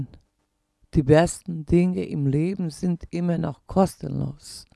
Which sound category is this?
Sound effects > Human sounds and actions